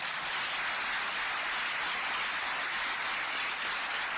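Audience applauding, a loud, steady clapping that begins as the recitation pauses.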